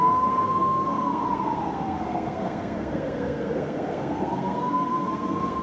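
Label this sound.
siren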